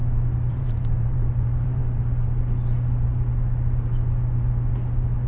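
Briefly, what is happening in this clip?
Steady low background hum in a lecture room.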